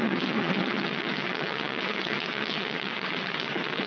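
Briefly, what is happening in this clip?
Steady rain falling, a dense hiss with many sharp drop spatters throughout.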